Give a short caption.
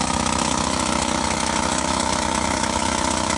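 Handheld pneumatic jack hammer (rock drill) with a long drill steel, hammering steadily into a soil slope to bore a soil-nail hole; a rapid, continuous chatter at a loud, even level.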